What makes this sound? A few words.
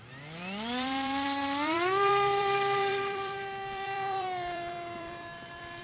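RC airplane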